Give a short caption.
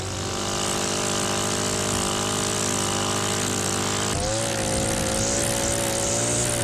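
Gas string trimmer engine running at high speed.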